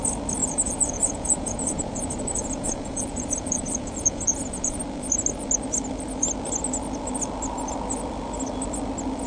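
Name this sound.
bird chicks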